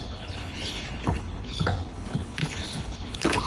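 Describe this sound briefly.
Scattered faint clicks and knocks of metal parts and the wiring harness being handled as the stator is taken off a Honda Ruckus 50 scooter engine, with birds chirping now and then in the background.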